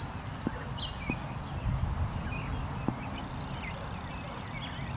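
Outdoor ambience: small birds chirping on and off over a steady low rumble, with a few faint ticks.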